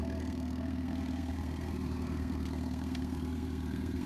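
Suzuki GSX-R750 inline-four sportbike engine with a Brock's aftermarket exhaust idling steadily, with a brief change in the note near the end.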